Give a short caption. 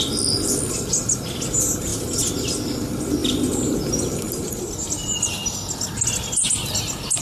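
A flock of bushtits giving many short, high twittering calls, scattered irregularly throughout, over a steady low outdoor background hum.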